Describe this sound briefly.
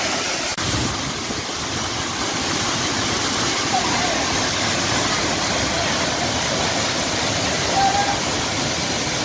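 A large waterfall in heavy flow, a steady, unbroken rush of water crashing into its plunge pool, with wind buffeting the microphone.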